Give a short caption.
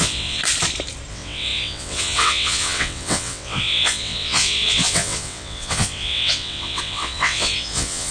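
Crisp snaps, cracks and rustles from bamboo shoots being handled and stripped by hand.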